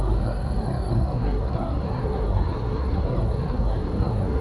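Jeep Wrangler engine idling while stopped, a steady low rumble with a faint even hum, picked up by a camera mounted on the hood.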